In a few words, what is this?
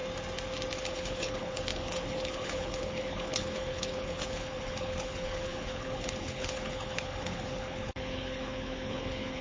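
angle grinder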